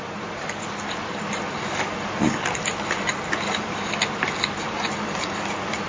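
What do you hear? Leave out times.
A person chewing a mouthful of rice with fried tofu and green pepper, with many small mouth clicks.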